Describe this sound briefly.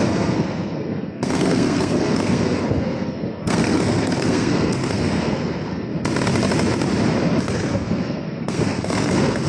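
Aerial firework shells bursting.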